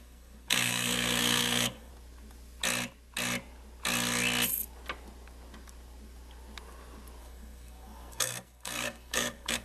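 Saeco Magic Deluxe espresso machine's vibratory pump buzzing in short bursts, one lasting just over a second, with a pause of several seconds in the middle. It is pressurizing a boiler that leaks between its clamshell halves. A steady low hum runs underneath.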